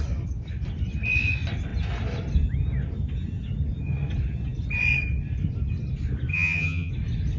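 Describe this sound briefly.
Blue jay calling.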